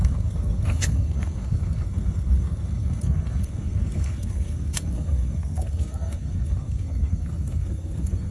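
Cardboard cereal box burning fast in a fireplace: a steady low rumble of flame with scattered sharp crackles and pops.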